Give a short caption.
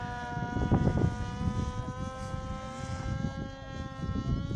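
RC model airplane's motor whining as it flies past.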